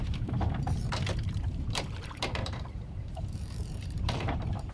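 Scattered sharp clicks and knocks of fishing rods and reels being handled on an open boat, over a steady low rumble.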